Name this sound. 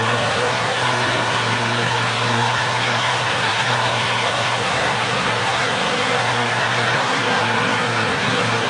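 motorcycle engine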